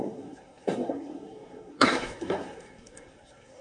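A candlepin bowling ball thuds onto the lane and rolls, then strikes the candlepins about two seconds in with a sharp clatter that fades away.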